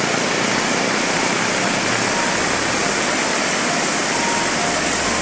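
Steady rushing of a waterfall's white water cascading over rocks.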